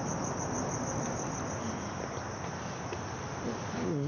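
Crickets chirping steadily in the night: a high, evenly pulsing trill.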